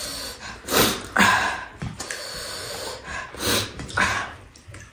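Several short, sharp, noisy breaths and sniffs from people eating extra-spicy noodles, with a short thump near the end.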